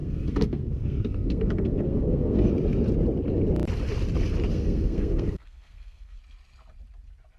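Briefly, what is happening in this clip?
Wind buffeting an action camera's microphone, a loud low rumble, with a few sharp clicks from handling the rod and reel.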